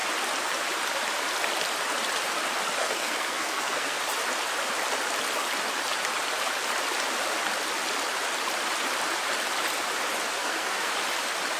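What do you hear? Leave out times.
A small wooded stream running over riffles, a steady rush of water.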